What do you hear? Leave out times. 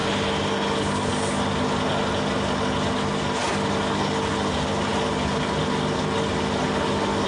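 An aquarium-type water filter pump runs steadily with a low hum.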